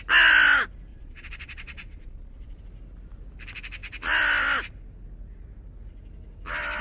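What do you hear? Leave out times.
Common raven calling.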